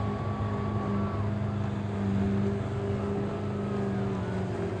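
Ford Super Duty pickup's diesel engine running hard under load as it drags a weight-transfer pulling sled: a steady engine drone with a held whine above it, the pitch shifting near the end as the pull winds down.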